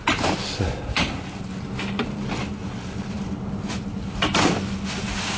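A long pole prodding through garbage in a dumpster: plastic trash bags rustling, with sharp knocks about a third of half a second in, a little over half a second in and about four seconds in.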